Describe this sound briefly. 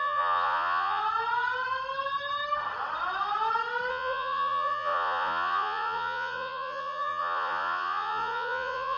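Simplex voice-evacuation fire alarm speakers sounding a whoop tone.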